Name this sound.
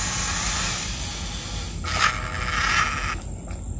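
RC truck motor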